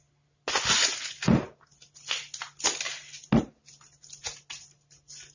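Dry corn husk wrappings crackling as they are handled and pulled from blocks of hard cane sugar (panela), with two sharp knocks as a heavy sugar block is set down on a wooden cutting board.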